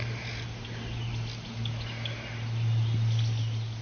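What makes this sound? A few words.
wind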